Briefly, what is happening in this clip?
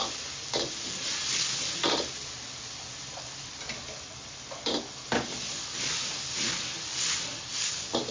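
Egg noodles frying in hot oil in an iron wok.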